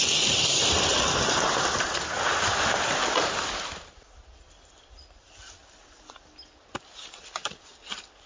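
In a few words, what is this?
sled dragging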